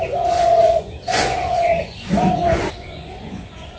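A bird calling: three held, even-pitched notes about a second apart, then quieter near the end.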